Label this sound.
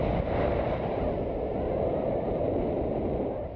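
wind noise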